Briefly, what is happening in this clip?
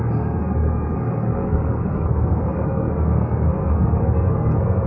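A river ferry's engine running steadily: an even, low hum with a rushing noise over it, not changing in level.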